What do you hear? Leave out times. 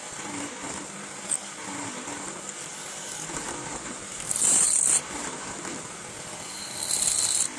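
Drill press boring a row of holes into a teak beam: a steady machine whine broken by about nine short, loud bursts of cutting noise as the bit plunges into the wood.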